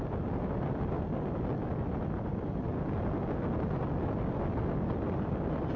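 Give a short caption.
Wind buffeting and road rumble on the microphone of a camera riding on a moving vehicle, loud and steady throughout.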